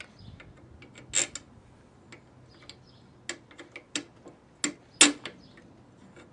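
Sharp clicks and knocks as the engine brake cable and bail lever are handled at a walk-behind mower's handlebar. There are two louder knocks, one just under one and a half seconds in and one about five seconds in, with a few lighter clicks between them.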